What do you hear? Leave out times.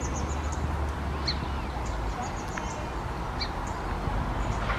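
Scattered short, sharp chip calls of small birds over a steady background hiss.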